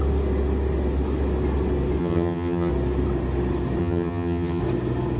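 Steady engine-like running sound with a deep hum and a slightly falling mid tone, going with a wired remote-control toy dump truck driving over dirt.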